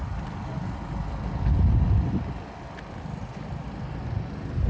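Wind buffeting the phone's microphone, a low rumble that swells in a strong gust about two seconds in and again near the end.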